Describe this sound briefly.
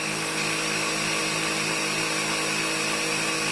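Dyson V7 cordless stick vacuum running at maximum power with its Motorhead brush roll spinning, the nozzle sealed onto an airflow test box: a steady high whine over a dense hum.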